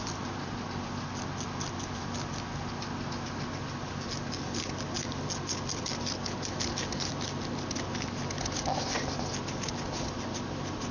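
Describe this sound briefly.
A guinea pig chewing lettuce leaves.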